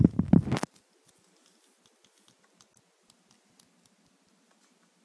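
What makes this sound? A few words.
handling noise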